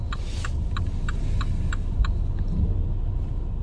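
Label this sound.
car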